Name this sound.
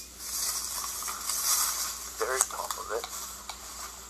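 footsteps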